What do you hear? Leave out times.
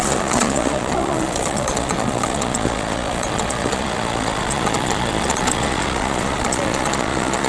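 Outdoor street ambience: a steady low rumble with irregular sharp clicks and taps scattered throughout, and faint voices.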